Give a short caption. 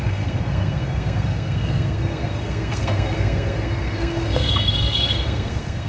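Liquid potash fertiliser poured from a small plastic measuring cap into a bucket of water, with light drips and a few clicks of the plastic cap, over a steady low background rumble.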